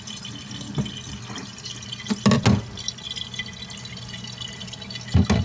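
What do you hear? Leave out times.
Thin stream of tap water running into a stainless steel sink while hilsa fish innards are rinsed under it by hand.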